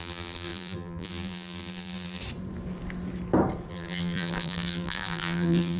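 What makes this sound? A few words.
spray can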